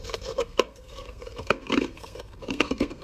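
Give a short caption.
Crushed ice being bitten and chewed close to the microphone.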